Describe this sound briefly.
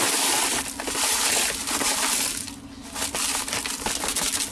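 Dry Stove Top stuffing crumbs poured from the bag into a crock pot, hissing and rattling onto the chicken in several swells.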